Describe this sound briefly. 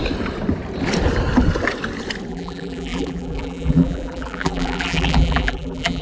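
A hooked bass being reeled in and netted beside a boat: rod and spinning-reel handling clicks, knocks against the hull and splashing at the water's surface, over a low rumble of wind on the microphone.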